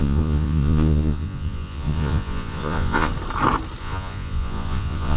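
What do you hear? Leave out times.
Wind rumbling on the microphone of a camera on a mountain bike descending a rocky forest trail, mixed with tyre noise and scattered knocks and rattles from the bike over rocks and roots.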